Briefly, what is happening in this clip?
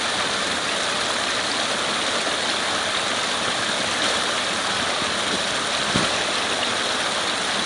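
A small spring-runoff waterfall, its water cascading steadily over rocks into a brook with an even rushing splash.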